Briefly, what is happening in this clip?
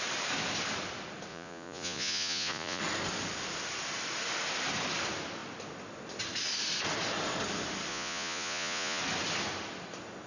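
Vertical form-fill-seal bagging machine with an auger filler running through its packing cycle.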